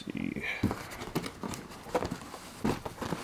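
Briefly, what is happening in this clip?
Rustling and handling noise as a handheld camera is moved about, with scattered light knocks and clicks.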